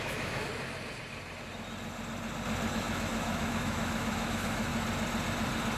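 Intercity bus engine idling with a steady low hum, which grows louder about three seconds in.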